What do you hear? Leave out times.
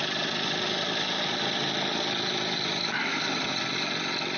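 Wilesco D14 model steam engine running steadily as it drives a six-legged walking mechanism, its sound wavering slowly.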